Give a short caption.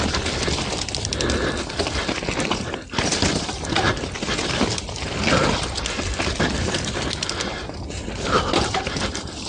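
Mountain bike riding a rough, rocky trail: tyres rolling over rocks and dirt, with frequent sharp knocks and rattles from the bike.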